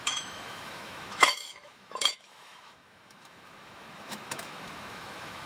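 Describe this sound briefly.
A metal mug and other camp cookware being handled, with scattered clinks and knocks.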